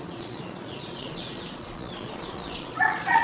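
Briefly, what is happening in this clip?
A rooster crowing in the background.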